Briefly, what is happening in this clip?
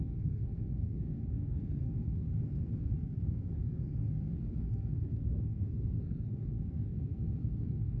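Boeing 777 cabin noise during the climb after takeoff: the engines at climb power and the airflow make a loud, steady low rumble.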